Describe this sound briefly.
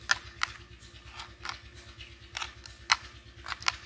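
Metal spoon stirring a thick yogurt and spice marinade in a clay bowl, clicking and scraping against the bowl's sides in short, irregular knocks.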